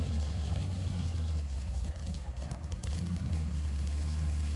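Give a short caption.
Air-cooled Volkswagen Beetle flat-four engines running, a steady low drone that changes character abruptly at a couple of edit points. People are talking in the background.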